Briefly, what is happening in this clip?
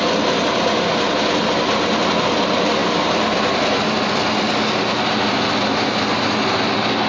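Belt-driven three-mouth gear chaff cutter running on its electric motor, a loud, steady mechanical noise that holds even throughout.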